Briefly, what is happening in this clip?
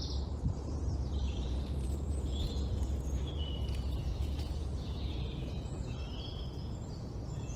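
Several songbirds singing at once, many short chirps and trills overlapping, with a faint low rumble underneath.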